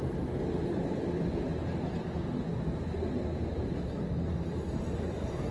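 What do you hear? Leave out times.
Gornergrat Railway electric rack-railway train running, a steady loud rumble heard from inside the carriage.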